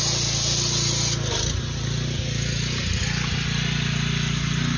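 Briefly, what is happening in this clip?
Pressure washer running with a steady low hum while water hisses from the nozzles of a wheeled undercarriage cleaner spraying the car's underbody and the wet pavement.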